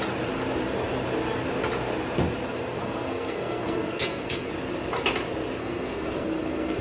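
Steady hum of workshop machinery, with a loud metal clank about two seconds in and a few sharp metal clinks a couple of seconds later as a hydraulic cylinder's piston rod is handled.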